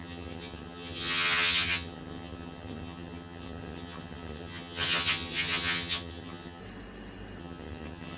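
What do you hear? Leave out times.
Fresh lettuce and spinach leaves being torn by hand and dropped into a plastic bowl.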